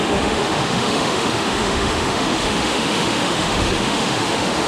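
Water rushing over a low dam spillway: a steady, even roar of falling water.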